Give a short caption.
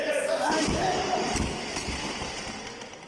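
A barbell loaded with about 200 kg of Eleiko bumper plates dropped from overhead onto a lifting platform.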